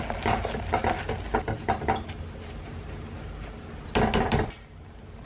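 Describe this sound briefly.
Kitchen work sounds: dishes and utensils clinking and knocking.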